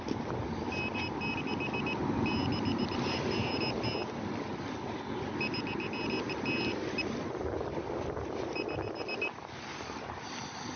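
Metal-detecting pinpointer beeping in rapid bursts of short high beeps as it is probed through the dug soil, signalling a metal target close to its tip. A steady rushing noise runs underneath and eases a little near the end.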